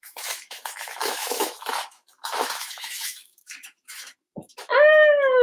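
Plastic wrapping on a tarot deck crinkling and rustling as it is pulled off, in several bursts over the first three seconds or so. Near the end comes a loud, drawn-out vocal "ah" falling in pitch.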